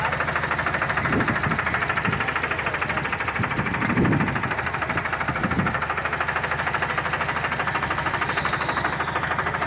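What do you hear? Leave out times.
Captain 250 DI mini tractor's diesel engine idling steadily close by.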